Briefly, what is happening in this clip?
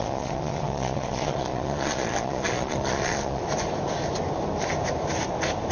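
Brown paper napkin rustling and crinkling as greasy fingers are wiped.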